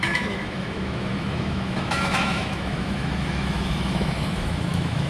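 A motor vehicle's engine running steadily with a low rumble, with two short crisp rustles about half a second and about one and a half seconds in.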